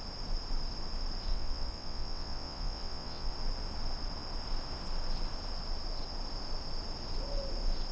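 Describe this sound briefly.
Night crickets chirring steadily at a high pitch over a low background rumble.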